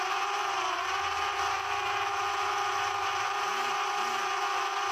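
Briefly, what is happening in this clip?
Quadcopter drone's propellers whining steadily, several pitches sounding together.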